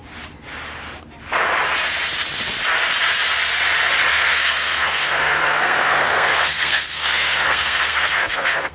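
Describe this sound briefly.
Compressed-air blow gun blasting air through a freshly washed, wet foam air filter to blow it out. A couple of short bursts.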